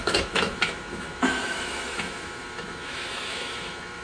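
Light metallic clicks and taps as a hand-held valve guide hone is fitted into the valve guide of an aluminium cylinder head. After about a second and a half these give way to a faint steady hiss.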